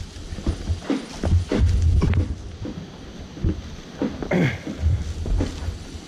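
Irregular footsteps and knocks on the planks of a suspended rope canopy walkway, mixed with dull low thumps.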